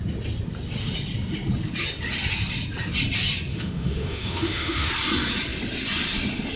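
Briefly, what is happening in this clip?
Freight train of gondola cars rolling past: a steady low rumble of wheels on rails, with high-pitched wheel squeal coming and going many times.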